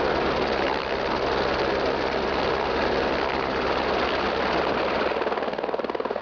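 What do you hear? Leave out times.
Helicopter running at close range, its turbine and rotor loud and steady, with rotor wash blowing snow.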